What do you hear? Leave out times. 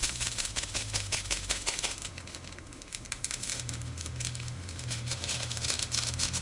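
Instant-ramen powder seasoning sachet being shaken and tapped empty over a pot: a fast crinkling, rattling patter of plastic film and powder.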